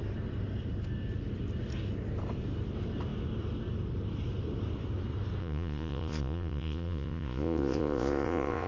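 A train's steady low rumble, with its horn sounding a held chord of several notes starting about seven and a half seconds in.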